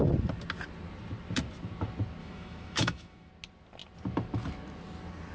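Short rustle of handling noise, then several sharp plastic clicks and knocks as a replacement turn-signal and wiper combination switch is pushed onto a steering column and snapped into place. The loudest click comes about two and a half seconds in.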